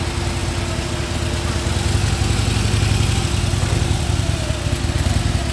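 Police motorcycle engine running close by, getting louder and loudest in the middle, then dropping off sharply about five and a half seconds in as the bike comes to a stop.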